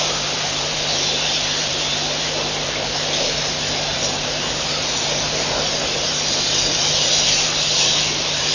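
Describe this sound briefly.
Steady outdoor night ambience from a waterhole camera's microphone.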